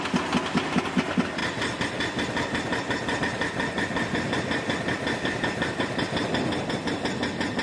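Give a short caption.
Hydraulic breaker on a Caterpillar excavator hammering concrete, a fast, even run of blows over the excavator's diesel engine.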